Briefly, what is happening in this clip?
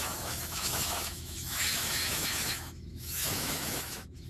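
Pressure washer wand spraying water over an engine, a loud steady hiss.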